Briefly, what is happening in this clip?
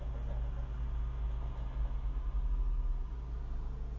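Solaris Urbino 18 articulated city bus under way.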